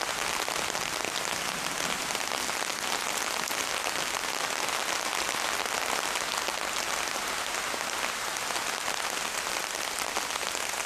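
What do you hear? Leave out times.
Steady rain falling, with many sharp individual drop hits.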